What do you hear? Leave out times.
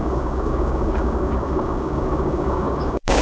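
Vehicle road and engine noise picked up by dash cameras.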